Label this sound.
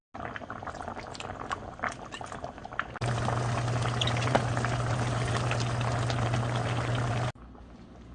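boiling liquid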